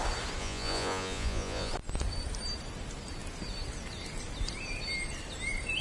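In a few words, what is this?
birds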